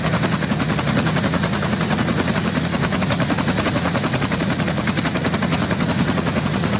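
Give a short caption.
Helicopter in steady flight: a fast, even rotor chop over a steady engine hum, unchanging throughout.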